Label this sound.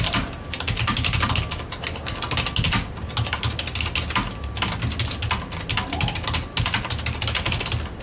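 keyboard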